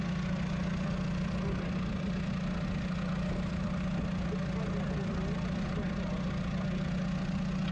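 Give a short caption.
1949 Allis-Chalmers U tractor's 5.2-litre four-cylinder petrol engine idling steadily.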